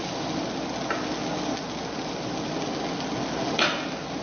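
Caramelized onions and fresh ginger sizzling in oil in a nonstick pan: a steady frying hiss, with one brief louder sound near the end.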